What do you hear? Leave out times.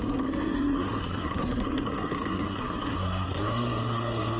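A 300cc two-stroke enduro dirt bike engine running at low trail speed.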